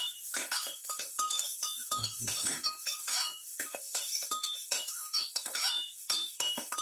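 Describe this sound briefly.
Steel spatula scraping and clinking against a metal pan in rapid, continuous strokes as vegetables are stirred and sautéed.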